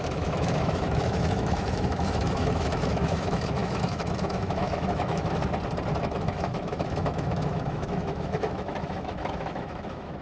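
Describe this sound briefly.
Wesumat soft-touch car wash working over the car, heard inside the cabin: cloth brushes and water spray beating on the body and rear window in a loud, dense rush.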